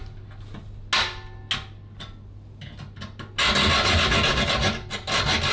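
Junior hacksaw with a steel blade cutting through the metal front panel of an eGPU enclosure: a few slow, separate strokes at first, then about three and a half seconds in, fast continuous sawing.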